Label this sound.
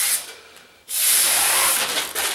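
balloon pump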